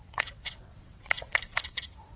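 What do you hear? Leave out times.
Light sharp clicks from fishing tackle as a stick-bait lure is worked back across the surface with rod twitches, coming singly and in quick groups of two or three.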